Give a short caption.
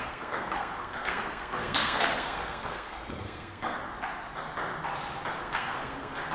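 Table tennis rallies: the ball clicking back and forth off the rackets and the table in quick exchanges, with more ball clicks from a neighbouring table in the hall.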